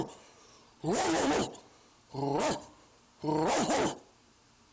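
A person imitating a dog at close range: a run of four loud barks about a second apart, each opening with a short low growl.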